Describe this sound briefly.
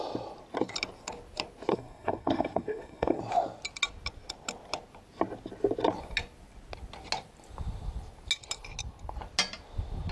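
Open-end wrench and locking pliers turning a steel hydraulic hose fitting on a loader lift cylinder: irregular metal clicks, knocks and scrapes as the tools shift and bite on the fitting.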